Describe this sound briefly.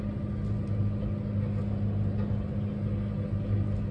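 Tractor engine running steadily, heard from inside the cab while towing a set of field rollers.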